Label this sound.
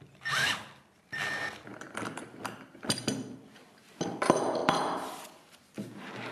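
workbench tools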